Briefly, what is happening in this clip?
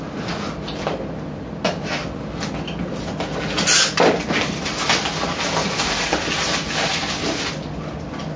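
A small cardboard box being slit open with a utility knife and unpacked by hand: cardboard and tape scraping and rustling, with scattered clicks and knocks on the tabletop and a few short hissy scrapes.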